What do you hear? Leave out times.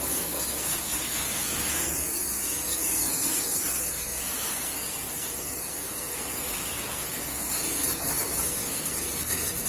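Hose nozzle spraying a steady jet of water, a continuous hiss as it washes down milking clusters and the parlour floor.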